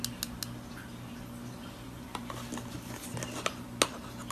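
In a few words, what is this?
strainer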